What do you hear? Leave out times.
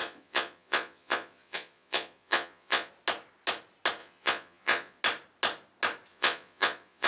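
Hand hammer striking white-hot steel on a block anvil while forge-welding a high-carbon steel piece onto mild steel, each blow short and ringing.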